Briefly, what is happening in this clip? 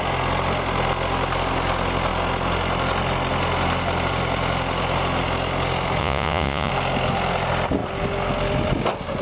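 1986 John Deere 675 skid steer loader's engine running at a steady speed.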